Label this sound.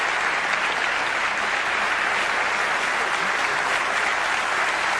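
applause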